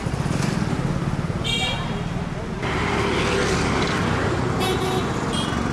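Busy town street traffic: a steady rumble of engines with short vehicle horn toots about one and a half seconds in and twice more near the end, and people's voices in the background.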